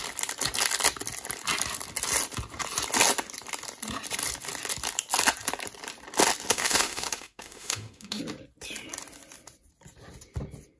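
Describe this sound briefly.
Plastic cello wrapper of a Panini Mosaic trading-card pack being torn open and crinkled by hand.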